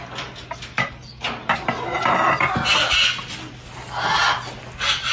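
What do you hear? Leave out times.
Ceramic feeding bowls and a spoon knocking and scraping on a wooden table as bird food is dished out.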